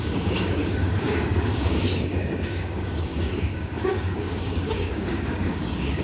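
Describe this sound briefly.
Freight train of tank cars and covered hoppers rolling past: a steady rumble of wheels on the rails with irregular clicks and clacks throughout.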